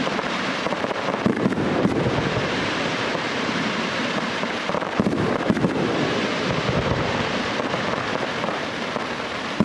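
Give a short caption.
Aerial fireworks display: a continuous, loud barrage of shell bursts and dense crackling.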